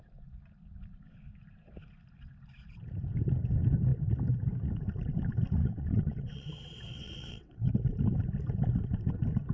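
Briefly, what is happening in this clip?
Scuba regulator heard underwater through the camera housing: rumbling bursts of exhaust bubbles alternating with about four short hisses of inhalation. Between breaths come sharp clicks and scrapes from gloved hands working the riverbed.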